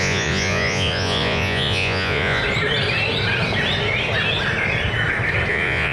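Many caged white-rumped shamas (murai batu) singing at once, a dense chorus of overlapping quick whistles and chirps without a break.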